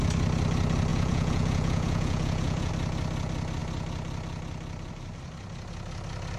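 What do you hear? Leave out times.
Nissan Diesel FE6 inline-six diesel engine of a UD Trucks Condor idling steadily with an even pitch, without revving.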